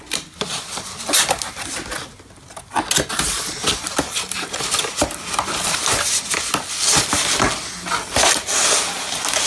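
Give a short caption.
Packaging being unwrapped by hand: plastic wrap and a foam sheet crinkling and tearing in irregular bursts, with small clicks of the box being handled.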